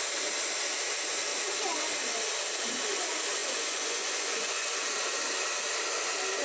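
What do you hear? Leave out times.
Handheld hair dryer running, a steady rush of air with a faint whine, drying wet acrylic paint.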